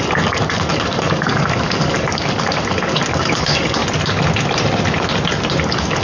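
Tomato stew cooking in oil in a pot, faintly sizzling with many small scattered crackles and pops.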